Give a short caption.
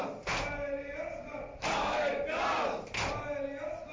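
Group of mourners doing matam.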